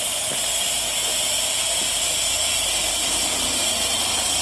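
Steady hiss of steam venting from the top of a fired 18-inch fire-tube boiler.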